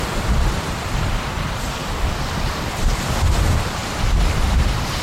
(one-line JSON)
{"title": "Chemin du Bout den Bas, La Baleine, QC, Canada - Isle-aux-Courdes, Beach, Amb", "date": "2021-07-01 09:11:00", "latitude": "47.42", "longitude": "-70.32", "altitude": "2", "timezone": "America/Toronto"}